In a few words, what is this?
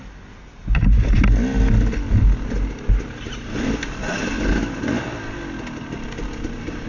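motorcycle engine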